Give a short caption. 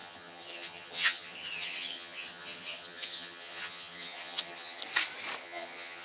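Small birds chirping over and over, with a few sharp clicks or knocks in between.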